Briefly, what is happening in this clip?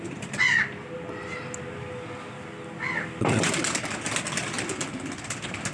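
Pigeons cooing softly off and on, with a short higher bird chirp now and then.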